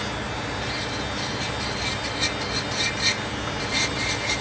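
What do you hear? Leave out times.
Electric nail drill with an acrylic cuticle safety bit filing acrylic at a nail's cuticle area, in short repeated scraping passes with a faint high whine now and then.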